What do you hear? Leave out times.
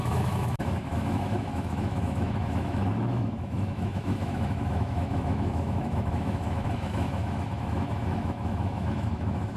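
Turbocharged Ford Falcon drag car's engine running loudly at low revs as it creeps into stage.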